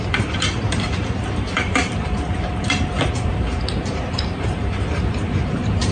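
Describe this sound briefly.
Eating sounds.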